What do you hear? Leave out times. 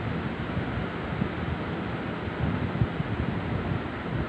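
Steady rushing noise with irregular low buffeting, like moving air hitting the microphone, under a faint steady hum.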